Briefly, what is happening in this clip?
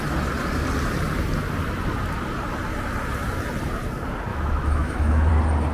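City street traffic.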